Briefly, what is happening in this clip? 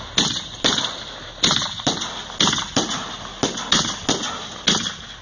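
Display fireworks firing in a rapid, steady barrage.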